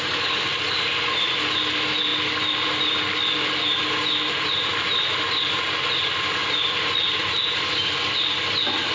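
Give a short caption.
Vegetable curry simmering and sizzling in a kadai: a steady bubbling hiss.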